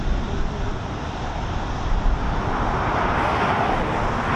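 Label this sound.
jet aircraft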